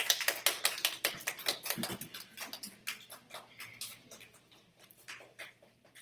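Audience applauding: many quick claps, loudest at first, then thinning out and dying away over a few seconds.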